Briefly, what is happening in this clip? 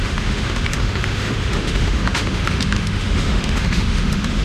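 Rain falling on an umbrella: a steady low noise with scattered single drops ticking sharply on the canopy.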